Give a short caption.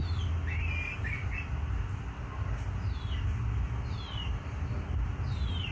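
Small birds chirping: a series of short, quick downward-sliding chirps with a couple of brief runs of clipped notes, over a steady low hum.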